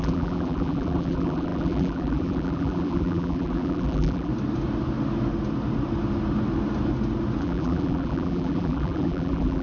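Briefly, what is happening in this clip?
Steady road noise heard from inside a vehicle driving on a gravel road: the tyres rumble on the gravel with a low, even drone throughout. A few faint clicks come now and then.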